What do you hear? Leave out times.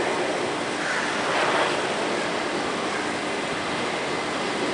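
Beechcraft King Air 350 (B300) twin turboprop on approach and landing, its two Pratt & Whitney PT6A-60A turboprops and propellers droning steadily.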